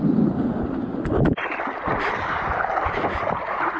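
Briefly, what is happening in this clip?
Whitewater rushing and splashing around a surfboard riding through broken foam, heard right at the water's surface with wind buffeting the microphone.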